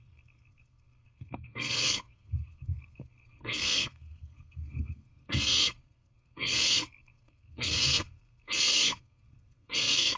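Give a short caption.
Barn owlets giving their hissing, rasping begging calls.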